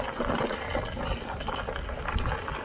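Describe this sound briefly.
Lectric XP folding e-bike rattling and clattering as it is ridden over rough dirt.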